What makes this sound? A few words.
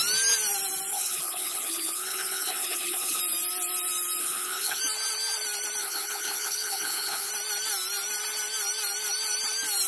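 power tool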